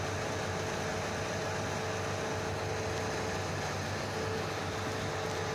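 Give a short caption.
Steady drone of machinery running nearby, a constant hum held at a few fixed pitches.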